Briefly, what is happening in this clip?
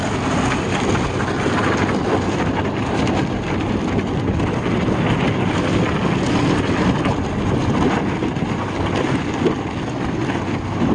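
Plastic pickup-truck bed liner dragged as a sled over gravel and dirt behind a pickup, a continuous scraping, with the truck's engine running low underneath.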